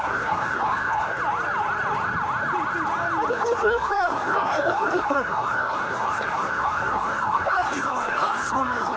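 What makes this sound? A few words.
siren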